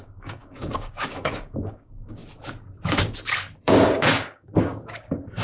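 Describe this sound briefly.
Plastic inner fender liner of a Honda Accord being handled and pushed back into place, with many irregular knocks and rustles.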